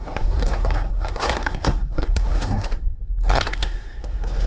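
Thin plastic bag crinkling and rustling as hands unwrap and handle a pistol inside it, over a steady low hum.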